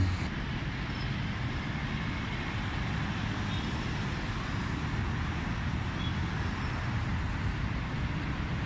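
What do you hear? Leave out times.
Road traffic at a busy roundabout: a steady low rumble of car, minibus and motorbike engines and tyres.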